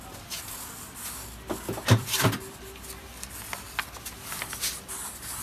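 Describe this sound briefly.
Water-soluble wax crayon (Lyra Aquacolor) rubbing and scratching across watercolour paper in drawing strokes, with a few small taps.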